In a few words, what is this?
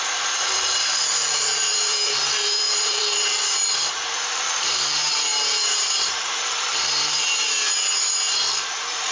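angle grinder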